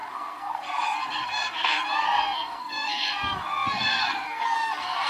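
A distant flock of large birds calling, many short calls overlapping into a continuous chorus that grows from about half a second in.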